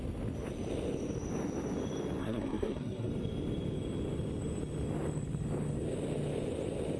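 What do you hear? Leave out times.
Wind rushing over the camera microphone of a paraglider in flight: a loud, steady low rumble with irregular buffeting.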